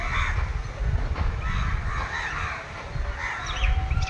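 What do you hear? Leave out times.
Crows cawing over and over, several calls following one another closely. Irregular low rumbles run underneath.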